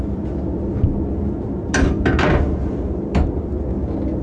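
Steady low hum below decks with a few knocks and clatter: a single knock about a second in, a louder burst of clattering knocks around two seconds, and one more knock a little past three seconds.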